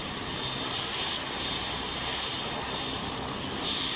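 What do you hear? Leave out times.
AgustaWestland AW101 Merlin helicopter running on the ground with its rotors turning: a steady high turbine whine over continuous engine and rotor noise.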